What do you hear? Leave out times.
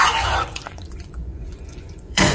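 Metal spoon stirring a thick beef stew in a metal pot.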